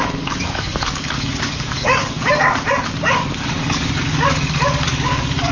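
Kalesa horse's hooves clip-clopping on the street in a quick, uneven rhythm, over a steady low rumble.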